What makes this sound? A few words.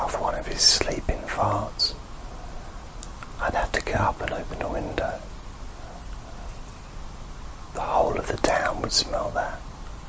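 whisper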